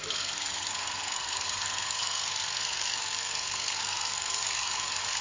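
Steady hiss with a faint constant whine, starting abruptly about a third of half a second in: the noise of an old archival film soundtrack.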